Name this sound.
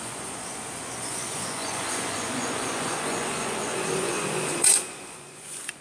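click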